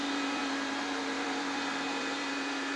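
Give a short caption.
ARES 100 home-type two-phase olive oil decanter centrifuge running steadily while processing olives.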